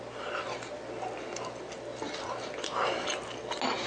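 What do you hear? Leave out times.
A metal spoon clinking and scraping against a ceramic bowl while someone eats, with scattered short clinks.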